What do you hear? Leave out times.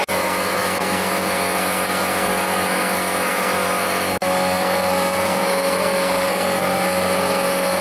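Electric piston air compressor running with a steady hum as it pumps up pressure.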